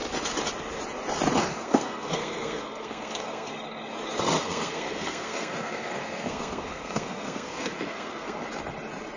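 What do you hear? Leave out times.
Radio-controlled scale model truck driving through snow, its drive motor and gears giving a steady high whine while the plow blade pushes and scrapes the snow aside.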